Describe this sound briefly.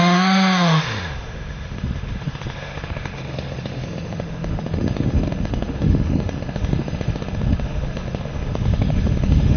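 Chainsaw cutting into a big beech at high revs, the pitch wavering as it works.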